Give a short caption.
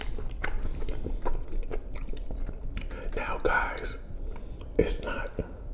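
Close-miked chewing and mouth smacking of soft shrimp and lobster ravioli in tomato sauce, with many small wet clicks and smacks.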